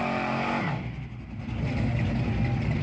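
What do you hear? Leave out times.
Loud V8 engine revving in rising and falling swells.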